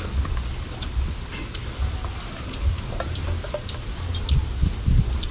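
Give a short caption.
Eating at a table: chewing and small clicks of a spoon against dish and pot.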